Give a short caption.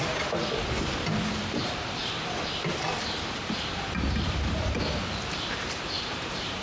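Scattered clicks and light knocks of hands working on hoses and connectors in a car's engine bay.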